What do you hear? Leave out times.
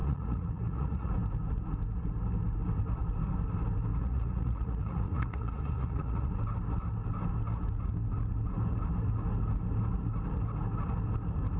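Steady, loud rush of wind over the microphone of a camera on a racing bicycle at speed, mixed with tyre and road noise, with a strong low rumble.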